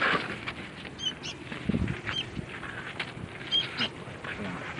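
Handling noise from a new floating seal for an excavator final drive: a plastic bag rustling as the steel seal ring is taken out, then scattered light knocks and clicks as it is carried and handled. A few short high chirps sound at intervals.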